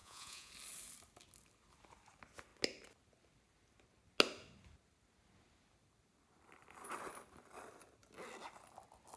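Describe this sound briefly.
Small beads and sequins being poured and shaken out of bags and pouches into a glass bowl, rattling and pattering in bursts.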